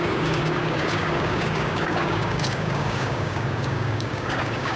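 Soapy water sloshing and dripping in a plastic basin as a wet poodle is scrubbed by hand, with a few small splashes, over a faint low steady hum.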